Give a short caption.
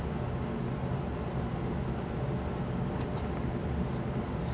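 Whittling knife slicing shavings from a basswood block.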